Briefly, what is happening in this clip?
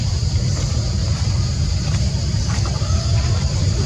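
Steady, high-pitched insect chorus in forest over a low, steady background rumble.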